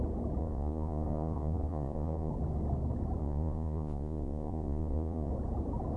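Steady low rumble and gurgle of moving water in an aquarium tank, which cuts off abruptly near the end.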